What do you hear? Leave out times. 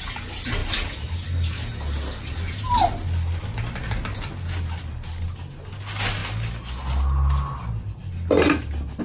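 Water running steadily.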